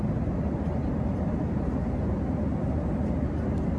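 Airliner cabin noise: a loud, steady low rumble heard from a passenger seat inside the cabin.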